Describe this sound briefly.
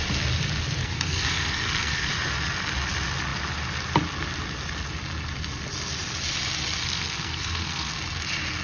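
Thin rice batter for neer dosa sizzling as it is poured onto a hot, freshly seasoned cast-iron dosa tawa.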